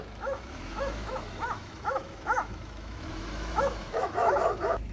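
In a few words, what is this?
dog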